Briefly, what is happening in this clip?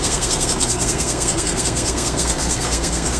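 Hand-twisted grinder grinding Himalayan salt over a pan.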